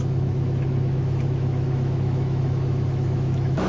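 Excavator's diesel engine running at a steady speed, heard from inside the cab as an even low hum. The engine sound changes abruptly just before the end.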